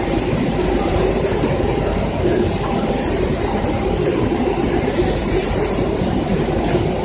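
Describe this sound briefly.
Semi-automatic pet underpad packaging machine running: a steady mechanical rumble and clatter from its conveyor and bagging mechanism. A few short hisses cut through.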